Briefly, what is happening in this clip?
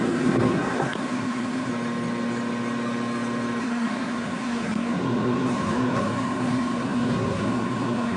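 Compressed-air spray gun spraying wood finish: a steady hiss of air and atomised finish over a steady mechanical hum, with short irregular bursts as the trigger is worked.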